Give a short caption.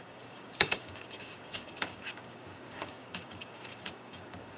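Small screwdrivers and plastic laptop case parts of a Lenovo ThinkPad E550 being handled and pried apart during disassembly: scattered sharp clicks and taps.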